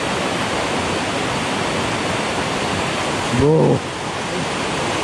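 Fast river rapids rushing over boulders: a steady, even noise of whitewater.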